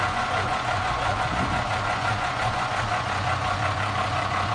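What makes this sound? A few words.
truck engine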